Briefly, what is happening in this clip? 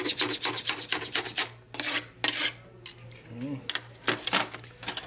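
Utensils scraping and chopping against the bottom of a wooden salad bowl, cutting and mashing anchovies with lemon juice into a paste. It comes as two long runs of fast, even strokes.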